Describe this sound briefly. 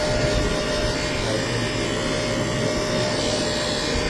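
Handheld electric vibration massager running steadily while pressed against a patient's chest for chest vibration physiotherapy, with a few soft bumps as it is moved.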